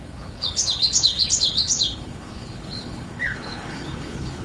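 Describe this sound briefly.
Caged cinereous tit (gelatik batu) singing.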